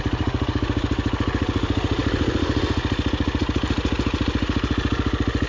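Single-cylinder KTM enduro dirt bike engine running at low revs with a fast, even beat, as the bike creeps over rocky ground.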